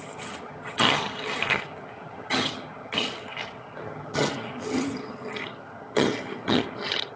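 A string of about ten short fart noises, roughly one a second, some wavering in pitch.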